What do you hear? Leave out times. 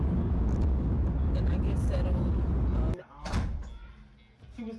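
A car driving, heard inside the cabin.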